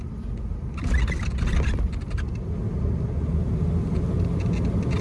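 Steady low road-and-engine rumble inside a moving camper van's cabin, growing a little louder about a second in, with a few light rattles.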